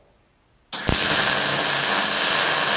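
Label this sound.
MIG welder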